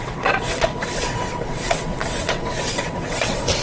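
Zucchini being sliced on a mandoline slicer with a hand guard: a few light, scattered clicks and taps.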